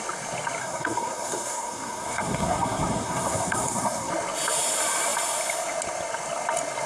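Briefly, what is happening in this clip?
Scuba diver breathing through a regulator underwater.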